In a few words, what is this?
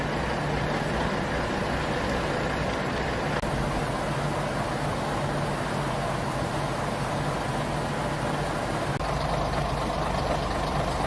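truck engine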